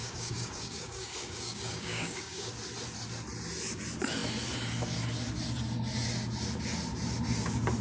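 Quick scratching strokes of writing on a surface, many short strokes in a row over a steady low hum, with one sharp click about halfway through.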